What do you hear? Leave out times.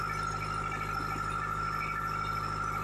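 A fishing boat's engine running steadily: a constant low hum with a steady high tone over it.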